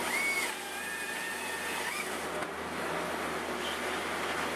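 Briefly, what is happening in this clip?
Case wheeled excavator's diesel engine and hydraulics running steadily while its grapple saw head cuts through a log.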